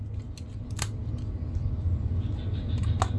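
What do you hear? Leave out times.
Plastic Hulkbuster action figure being handled, its joints clicking sharply a few times as the arms are bent and turned, over a steady low hum.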